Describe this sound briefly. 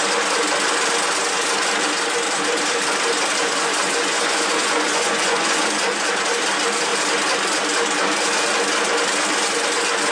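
1K62 screw-cutting lathe running under power, a steady mechanical din with constant hum tones from its geared headstock.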